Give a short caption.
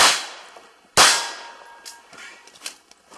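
Rapid pistol fire, mostly quick pairs and short strings with pauses between, mixed with the clang of steel targets being hit, some of them ringing on briefly.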